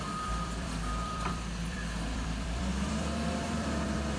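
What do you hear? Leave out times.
Hydraulic excavator's diesel engine running under digging load.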